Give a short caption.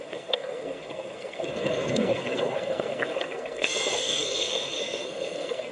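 Scuba diver breathing through a regulator underwater.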